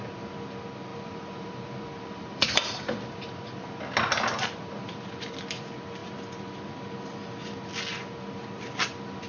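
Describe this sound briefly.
End mill on a DIY CNC milling machine cutting a 2° bevel into aluminium washers: a steady multi-tone cutting whine with brief dips at fairly even intervals.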